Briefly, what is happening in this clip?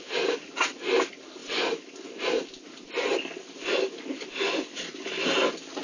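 Mother cheetah licking and grooming her newborn cubs.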